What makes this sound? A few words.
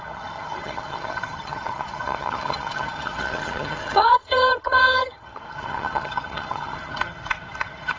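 human voice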